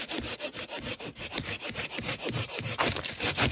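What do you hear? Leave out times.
Japanese folding hand saw cutting through a dry, weathered log with fast, even back-and-forth strokes.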